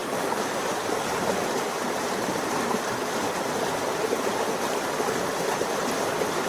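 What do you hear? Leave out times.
Stream water rushing and splashing steadily over a small cascade between boulders.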